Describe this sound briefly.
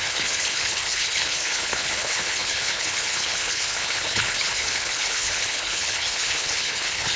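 Food frying in hot oil.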